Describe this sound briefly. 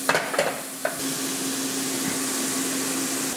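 Diced bacon and onion sizzling and frying in a stainless-steel pan at medium heat, just added to the pan. A spoon knocks and scrapes against the pan a few times as they are stirred.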